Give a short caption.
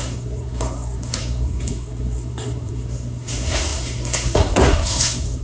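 Small clicks and rubbing as the lock and latch of a Calpak hard-shell carry-on suitcase are pressed and fiddled with.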